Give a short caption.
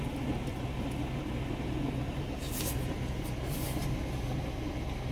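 Steady low hum inside a car cabin.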